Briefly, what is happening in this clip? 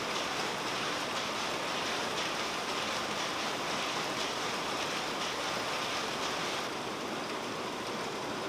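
Rows of silk-reeling machines running, their spools winding thread off cocoons: a loud, dense, steady mechanical noise with no distinct rhythm.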